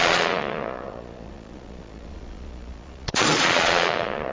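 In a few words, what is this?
rifle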